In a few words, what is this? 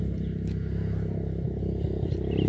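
engine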